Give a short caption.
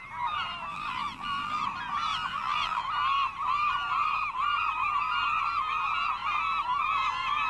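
A nesting colony of gulls calling, a dense chorus of many overlapping short calls.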